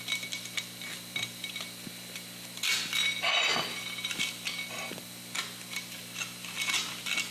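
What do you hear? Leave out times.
Table knife scraping butter across a slice of bread and clinking against the plate, in scattered taps and scrapes.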